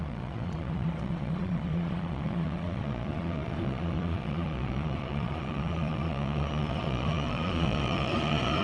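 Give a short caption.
Puyuma Express tilting electric multiple unit (TEMU2000) pulling out and gathering speed.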